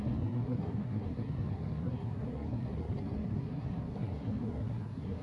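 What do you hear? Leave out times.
Steady low outdoor rumble.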